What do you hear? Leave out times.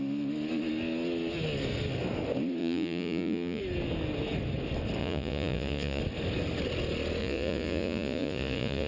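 Dirt bike engine under hard riding, its pitch rising again and again as the throttle is opened, and dropping off between, over a constant rush of engine and wind noise.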